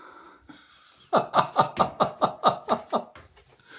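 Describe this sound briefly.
A person laughing in a quick run of about ten pulses.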